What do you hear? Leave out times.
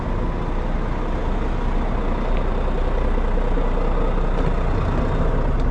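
Semi truck diesel engine idling with a steady low hum.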